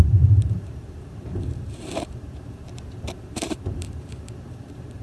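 A low, muffled thump lasting about half a second just after the start, then a scattering of short, sharp clicks and taps.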